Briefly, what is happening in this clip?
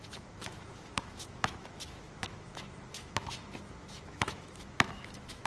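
Basketball bouncing on a hard outdoor court: runs of dribbling and single bounces, coming irregularly throughout.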